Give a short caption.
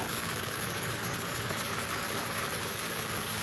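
An engine running at a steady speed, its hum holding an even pitch throughout.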